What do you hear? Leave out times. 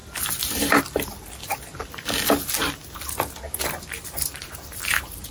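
A dog biting and chewing a soft homemade dog muffin with moist, wet mouth sounds. Several sharp, loud clicks stand out.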